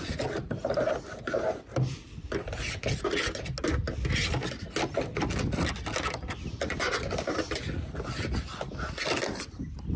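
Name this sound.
rubbing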